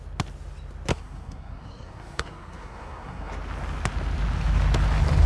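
A soccer ball bouncing, about five separate thumps at uneven intervals, while a car engine draws near and grows steadily louder.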